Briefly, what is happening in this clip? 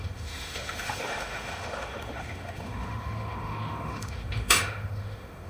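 Water poured from a metal bucket into an aluminium pot, splashing, with a pitched ring coming in as the pot fills.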